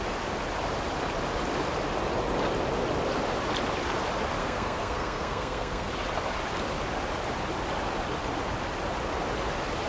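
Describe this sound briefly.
Whitewater rapids rushing close around a raft.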